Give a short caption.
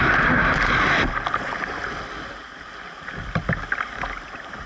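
Whitewater rapids rushing and splashing against a canoe's hull, with wind buffeting the microphone and irregular low thumps.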